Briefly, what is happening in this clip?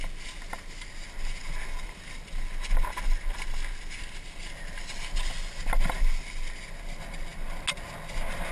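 Mountain bike descending a rough dirt trail: tyres and bike rattling over loose dirt and bumps, with wind rumbling on the helmet-camera microphone.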